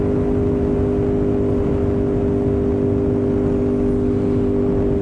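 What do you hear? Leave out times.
Ducati Scrambler's air-cooled L-twin engine running at a steady freeway cruise, a constant drone with wind rush.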